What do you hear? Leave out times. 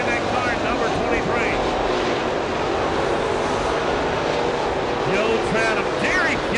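Dirt-track race car engines running steadily as the cars circle the track, with people's voices heard over them at times.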